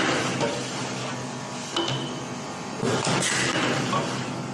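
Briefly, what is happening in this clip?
Semi-automatic PU foam aerosol filling machine cycling on cans.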